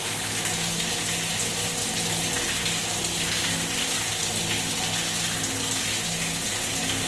FX SaSc Heavy Water Splashes Canalisation Manhole Cover Splashing Far
Heavy Water Splashes Canalisation Manhole Cover Splashing Far
Canalisation, Cover, Far, Heavy, Manhole, Splashes, Splashing, Water